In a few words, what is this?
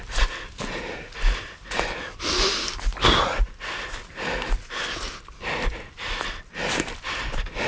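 running footsteps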